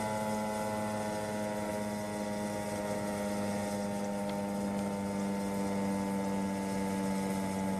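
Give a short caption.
Federal Signal STH-10 outdoor warning siren sounding the steady alert signal: a loud, continuous multi-note wail whose pitch sags slowly downward.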